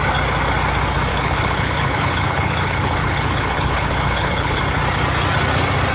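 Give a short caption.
2005 Freightliner Columbia 120's diesel engine idling steadily, heard with the hood open.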